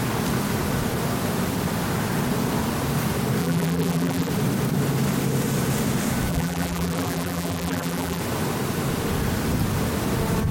Lough gur, Co. Limerick, Ireland - Carraig Aille forts ring forts
Two ring forts dating to the 8th-11th Centuries. Dwellings have been found both within and out of the ring forts, and Bronze Age, Iron Age, and Stone Age tools were also discovered, along with jewelry and bone implements.
Today, this was the first place we found that was dominated by the natural soundscape.